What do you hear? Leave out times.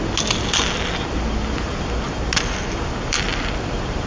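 Scattered faint clicks and crackles of a Hot Wheels blister pack being torn open and the small die-cast Batmobile being handled.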